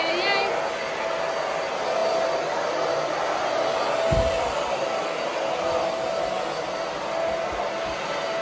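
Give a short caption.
Cordless stick vacuum cleaner running steadily as it is pushed over a rug: a constant motor whine over a rush of air.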